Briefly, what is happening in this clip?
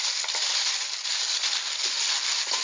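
Plastic-gloved hands tossing sauced chicken feet with sliced green mango and kumquats in a stainless steel bowl: a continuous wet squishing and rustling, with a few light clicks of pieces knocking together.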